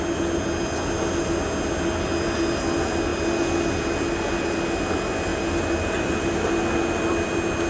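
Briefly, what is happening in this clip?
Singapore MRT train standing at a station with its doors open: a steady hum with a constant tone, unchanging throughout.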